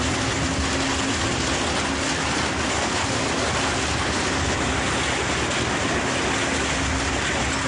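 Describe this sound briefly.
An industrial twin-shaft shredder runs empty with a steady hum.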